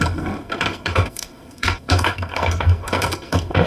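Plastic pens being set down one after another on a desk: an irregular run of light clicks and taps.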